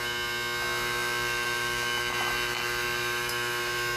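Steady electrical mains hum, with a few faint light clicks between about two and three and a half seconds in as small watch parts and tweezers are handled.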